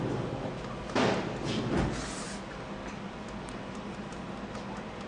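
A single sudden, sharp sound about half a second in, followed by a brief rustle, over steady room hum.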